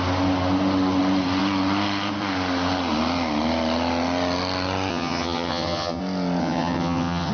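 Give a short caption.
Fiat 126p rally car's air-cooled two-cylinder engine driven hard, revving up and falling back again and again as it accelerates, lifts and shifts through the corners of the stage.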